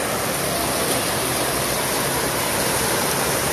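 Steady rush of flowing water at a spring-fed pool, an even hiss with no breaks.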